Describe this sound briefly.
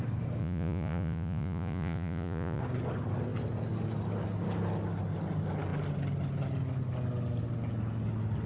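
Spitfire fighters' Rolls-Royce V12 piston engines droning as they fly past, the engine note sliding down in pitch several times as each aircraft goes by.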